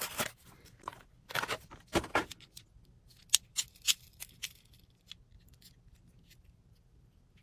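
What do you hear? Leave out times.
Hot Wheels packaging being opened by hand.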